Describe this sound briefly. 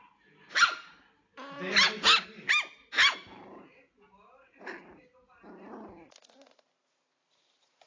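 Puppies barking.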